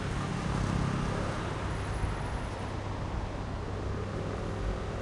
collab-20220426 PlacaLlucmajor Transit Noisy
Urban Ambience Recording in collab with La Guineueta High School, Barcelona, April-May 2022. Using a Zoom H-1 Recorder.
Noisy, Transit, Wind